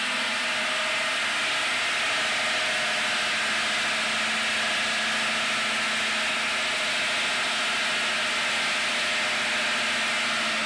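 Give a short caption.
DTJ 100 stone cutting machine sawing through a stone block under a water spray: a loud, steady grinding hiss of blade on wet stone over a motor hum.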